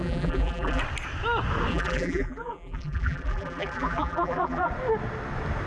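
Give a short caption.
Water rushing and sloshing around a raft as it slides down a water slide, heard from a camera riding on the raft.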